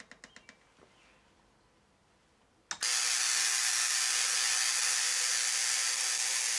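A few quick clicks near the start. About two and a half seconds in, the Tesla coil switches on with a loud, steady hissing buzz from its spark streamers at the top load, a low hum running underneath.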